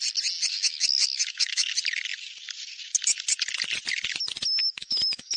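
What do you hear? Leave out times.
Swiftlet lure call (suara panggil) of edible-nest swiftlets: dense, continuous twittering and chirping over a rapid stream of clicks.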